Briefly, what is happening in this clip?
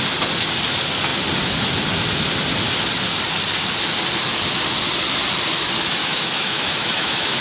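Heavy rain pouring steadily onto a street and parked cars, a dense even hiss.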